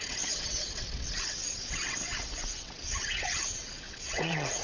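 Spinning reel being cranked while a hooked pike is played in, with an uneven mechanical whirring and ticking. A short vocal grunt is heard near the end.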